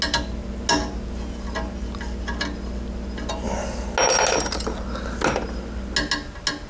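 Small metal hand tools clinking and rattling as they are handled and picked through, with scattered clicks and a loud ringing jangle about four seconds in.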